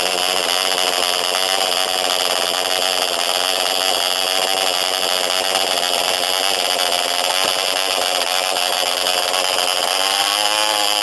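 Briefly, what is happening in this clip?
Vintage Spanish model airplane engine, a small single-cylinder engine, running at high speed on a test stand with a high buzzing whine.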